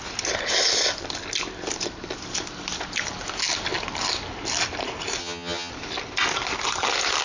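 Close-miked crunching and chewing of a mouthful of Thai pounded cucumber salad, coming in several crisp bursts, with lettuce leaves crackling as they are torn near the end.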